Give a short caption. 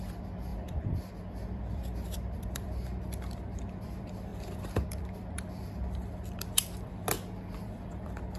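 Hands handling a small cardboard box and slicing through its tape seal with a small box cutter: light scraping and rustling.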